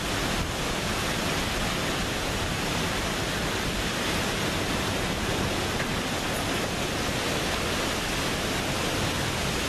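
Steady rush of hurricane wind and driving rain, an even noise with no breaks.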